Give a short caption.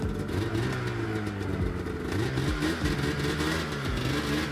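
Polaris 600 snowmobile's two-stroke engine running just after starting. It holds a steady idle.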